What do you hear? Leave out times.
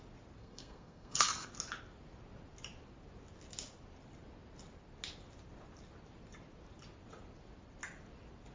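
Shellfish shell cracking and crackling as it is peeled apart by hand: scattered short cracks and clicks.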